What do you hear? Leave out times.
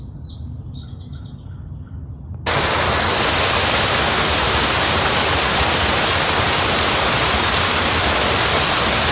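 Man-made waterfall pouring over rockwork.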